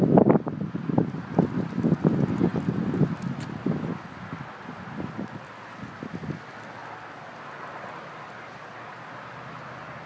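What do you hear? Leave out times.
Outdoor roadside ambience: a steady hum of distant traffic.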